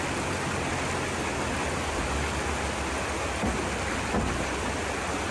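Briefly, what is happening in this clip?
Shallow rocky stream rushing steadily over stones in white water.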